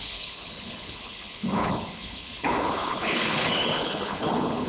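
A steady hiss with a few soft scuffing and rustling sounds, about two seconds in and again between three and four and a half seconds.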